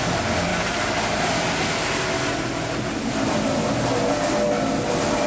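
A sawdust-making wood crusher machine running, with the tractor that stands behind it: a loud, steady mechanical din with a constant hum and no break.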